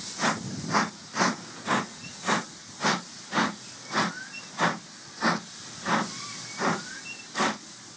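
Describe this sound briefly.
Avonside saddle-tank steam locomotive working hard with a heavy freight train, its exhaust beats sharp and distinct and getting slower and further apart.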